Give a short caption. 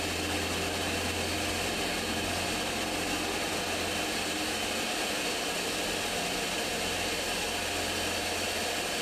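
Steady hiss of steam escaping from a stationary Black 5 steam locomotive, from around its cylinders at the front end.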